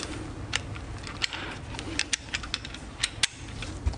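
Hand ratchet wrench clicking in short irregular runs as it works a socket on a stubborn suspension bolt, with sharp metal ticks two to four times a second.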